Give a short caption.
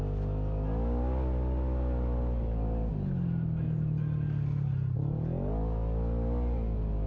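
Kawasaki Teryx KRX 1000 side-by-side's parallel-twin engine revving up and down under throttle. Its pitch climbs and falls several times as the driver accelerates and backs off.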